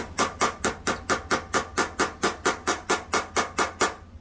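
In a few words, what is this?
pin punch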